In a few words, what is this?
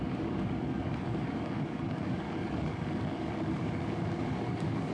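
blender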